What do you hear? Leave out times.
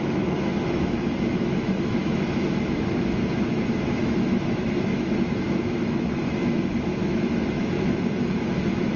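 Steady low cabin noise of a Boeing 737-800 taxiing after landing, its CFM56 jet engines running near idle.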